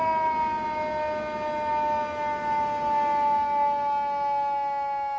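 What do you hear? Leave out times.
Fire engine's mechanical siren coasting down in one long, slow, falling wail after being wound up, its pitch sinking steadily and gradually getting quieter, over city traffic noise.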